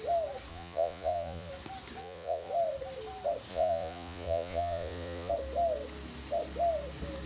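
Spotted dove (derkuku) cooing: short falling coo notes repeated about twice a second, with a longer, lower note drawn out beneath some of them.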